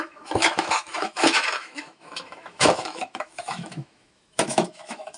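A cardboard gift box and its contents being handled: a run of rustles, scrapes and knocks that pauses about four seconds in and starts again briefly near the end.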